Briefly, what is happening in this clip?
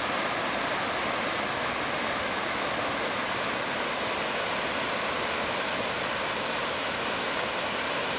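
Water pouring over a wide mill-dam spillway and rushing down a shallow, rocky riverbed: a steady, loud, unbroken rush.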